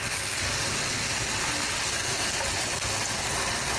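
Marinated chicken pieces sizzling in a cast-iron frying pan, steady, while they are turned over with tongs. One short click about two and a half seconds in.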